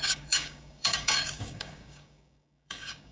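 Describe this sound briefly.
Kitchen dishes and cutlery clinking and rattling as they are handled: a string of sharp clinks and short clattering bursts.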